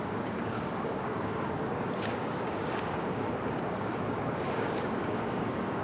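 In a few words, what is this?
ship engine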